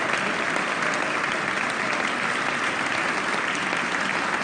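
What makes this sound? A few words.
applause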